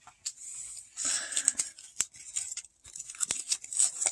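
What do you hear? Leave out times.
Cardboard mailer being pulled open and a card in a taped plastic top loader handled.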